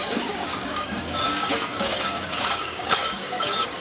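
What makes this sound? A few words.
cowbell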